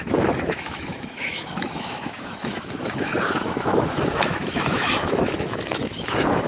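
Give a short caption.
Ice hockey play: skate blades scraping and carving the ice, with scattered sharp clacks of sticks and puck, and wind buffeting the microphone.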